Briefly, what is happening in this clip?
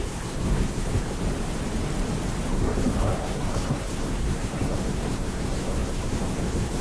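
Steady heavy rain with low rolling thunder.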